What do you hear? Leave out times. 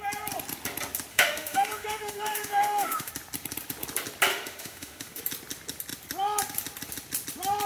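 Paintball markers firing in rapid strings of shots across the field, mixed with players' long shouted calls.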